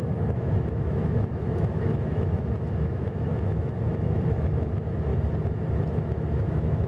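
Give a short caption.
Airbus A320's IAE V2500 turbofan heard inside the cabin from a seat beside the engine during the initial climb after takeoff. It is a steady, even drone with a few constant tones running over it.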